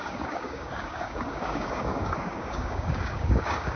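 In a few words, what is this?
boat hull water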